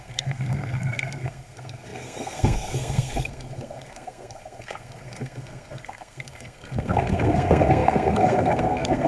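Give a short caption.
Underwater sound through a camera housing of a scuba diver breathing on a regulator.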